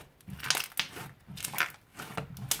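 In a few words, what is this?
slime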